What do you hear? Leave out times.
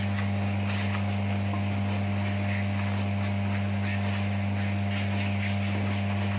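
Steady low electrical hum, with faint, irregular scratchy strokes of a bristle brush spreading linseed oil over a rough-sawn timber block.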